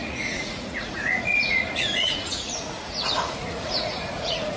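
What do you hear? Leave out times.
Cockatiels chirping and calling: many short, quick chirps and whistled calls throughout.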